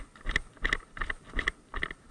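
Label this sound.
footsteps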